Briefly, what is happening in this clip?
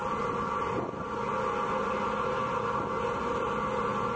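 Steady engine drone of a ferry under way, heard from on board over a constant rushing noise.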